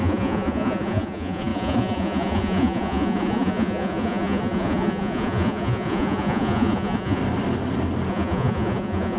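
Engines of several small arena race cars running hard in a race, a continuous dense engine noise with engine notes faintly rising and falling as the cars accelerate and lift.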